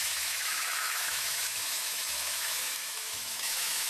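Water darkened with gravy browning poured from a plastic jug into a hot aluminium pot over browned lamb shanks, sizzling steadily as it hits the hot metal. The sizzle eases a little about three seconds in, then picks up again.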